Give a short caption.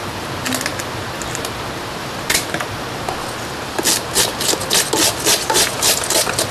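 Sharp knocks and clicks as a grass carp is cut and handled in a stainless-steel sink.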